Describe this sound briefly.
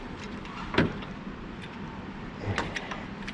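Light plastic and metal clicks as a starting relay is pushed onto a refrigeration compressor's terminal pins by hand.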